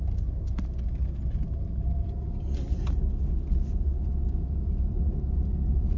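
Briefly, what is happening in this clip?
Car driving slowly, heard from inside the cabin: a steady low rumble of engine and road noise, with a few faint clicks.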